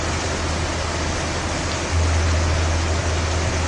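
Steady rain, an even rushing hiss with no separate drops or events. Beneath it runs a low steady hum that gets louder about two seconds in.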